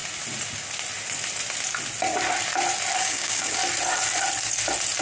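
Chopped garlic, ginger and green chilli sizzling in a little oil in a pan. From about two seconds in, a spatula stirs them with repeated scraping strokes against the pan.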